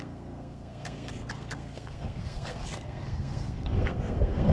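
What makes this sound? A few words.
wind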